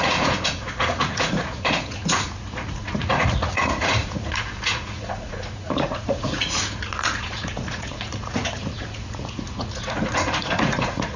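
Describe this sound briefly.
Dry kibble clicking and rattling in a metal bowl as a hand picks pieces out, with a Boston terrier eating the kibble.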